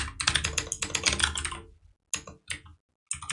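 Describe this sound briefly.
Computer keyboard typing: quick runs of keystrokes in bursts, broken by short pauses.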